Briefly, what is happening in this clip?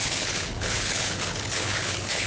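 Plastic piping bag crinkling and rustling as a nozzle is dropped into it and the bag is handled.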